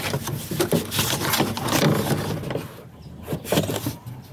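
Plastic underbody cover being pushed up into place under the car: scraping, with several knocks, the sharpest about two seconds in, then a few lighter taps.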